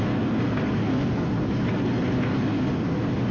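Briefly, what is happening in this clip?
Passenger train coaches rolling past at close range, a steady rumble of steel wheels on the rails.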